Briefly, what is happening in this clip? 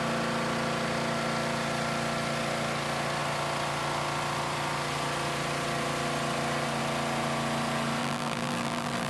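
Pressure washer engine running steadily, with the hiss of high-pressure water jets from a rotary surface cleaner on concrete.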